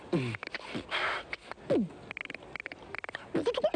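Human beatboxing into a close microphone: deep falling kick-drum sounds, hissing breath snares and a quick run of mouth clicks, with a wavering vocal tone coming in near the end.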